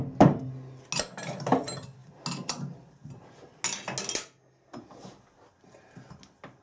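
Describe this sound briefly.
Irregular metallic clinks and knocks as a bar end is set in a lathe's four-jaw chuck: the jaws are adjusted and the chuck is turned by hand to get the work running true.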